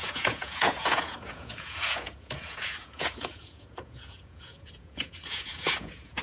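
Paper index cards rustling and sliding against each other as they are pulled apart from a stack by hand. Dense rustling for about two seconds, then only occasional soft rustles and ticks as a card is flexed.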